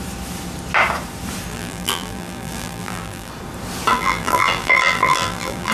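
A wooden spoon knocking and scraping against a metal saucepan and a metal baking pan while béchamel sauce is spread and scraped out of the pot: one sharp knock about a second in, and a quick run of clatters near the end.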